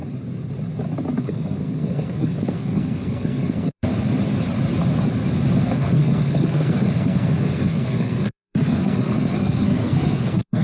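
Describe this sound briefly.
Roar of a brown flash-flood torrent of mud and debris rushing down a village street, a dense steady rush.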